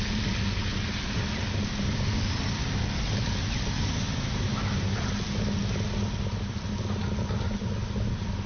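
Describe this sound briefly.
Street traffic on a wet road: a steady low rumble of car engines.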